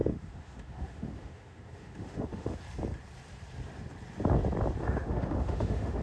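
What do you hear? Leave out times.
Gusty wind buffeting the microphone as a motorboat runs close past on choppy water.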